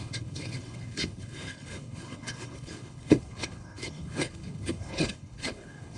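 A wooden digging stick jabbing and scraping into dry soil while a planting hole is dug, giving irregular knocks and scrapes, the loudest knock about three seconds in.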